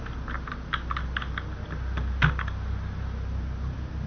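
Computer keyboard typing: irregular key clicks as a word is typed, with one louder keystroke about two and a half seconds in.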